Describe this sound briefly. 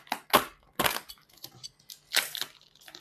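Plastic parcel wrapping being torn and crinkled by hand, in a series of sharp crackles and rips.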